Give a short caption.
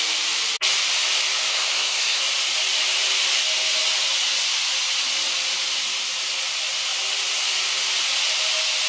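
Model Shinkansen trains running on elevated track: a steady high hiss of wheels rolling on rail with a faint, wavering motor hum.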